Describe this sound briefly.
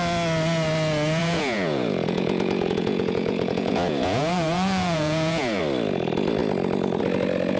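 Two-stroke chainsaw cutting red oak.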